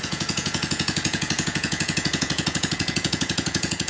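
Kohler K301 single-cylinder engine running steadily at a low speed, with a quick, even beat of exhaust pulses.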